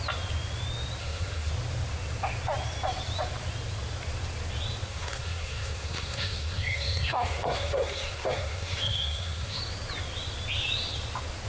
Wharton State Forest, NJ, USA - Bogs of Friendship, Part Three
Dawn settles in along a quiet bog in Friendship.
Chatsworth, NJ, USA, 30 July 2007